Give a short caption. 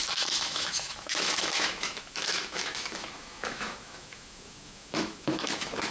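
Clear plastic bag crinkling as it is handled and opened, in irregular bursts with quieter gaps between them.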